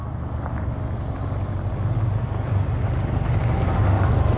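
Two motorcycle engines running as the bikes ride up a rocky track toward the listener, growing steadily louder as they come close.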